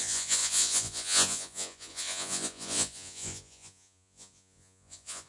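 A hockey card pack's wrapper being torn and crinkled for nearly four seconds, then a few light rustles and flicks as the cards are slid out and handled.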